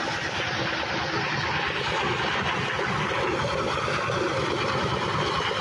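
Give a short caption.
Engine-driven corn sheller running steadily as maize cobs are fed in and shelled, its small motor giving an even drone.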